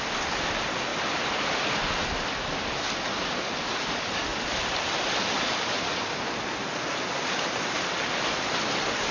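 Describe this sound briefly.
Loud, steady rush of whitewater rapids churning right around a whitewater kayak as it runs a continuous, rocky river rapid.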